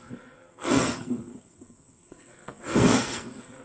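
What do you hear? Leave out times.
A Nokia mobile phone burning inside a running microwave oven.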